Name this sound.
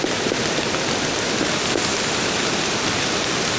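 air rifle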